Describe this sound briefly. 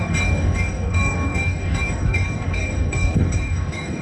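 Alco RS-1 diesel locomotive running with a low rumble as it pulls its coach away.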